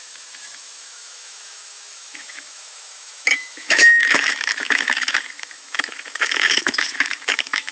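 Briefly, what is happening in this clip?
Light metallic rattling and clinking from a bicycle being ridden.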